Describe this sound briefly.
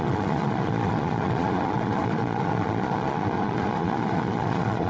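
Steady road and tyre noise of a moving car, heard from inside the cabin.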